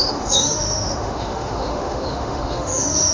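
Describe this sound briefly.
Songbirds singing: repeated phrases of rapid high trills alternate with short, thin whistles that fall in pitch, over a steady low background noise.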